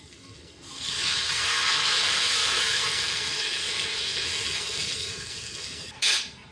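Water poured into a hot pan of oil-fried spiced masala, hissing and sizzling as it hits the hot oil. It starts about a second in, swells quickly, then slowly dies down. A brief sharp noise near the end is the loudest moment.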